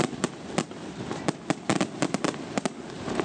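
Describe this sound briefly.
Aerial fireworks display: shells bursting overhead in a dense, unbroken run of quick sharp reports that overlap one another.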